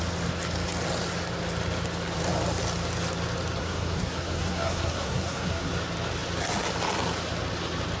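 Concrete pump running steadily as it pushes concrete through the delivery hose, a constant low engine drone. A brief louder rasp comes about six and a half seconds in.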